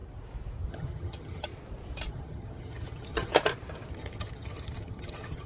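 Crinkling plastic bag being handled, with a short loud burst of crackles about three seconds in and fine rustling ticks near the end.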